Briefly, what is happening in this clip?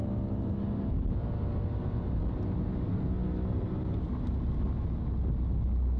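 V10-swapped BMW 1 Series coupe engine under hard acceleration at high Autobahn speed, heard from inside the cabin. The engine note climbs through the revs and falls back several times, over steady road and wind noise.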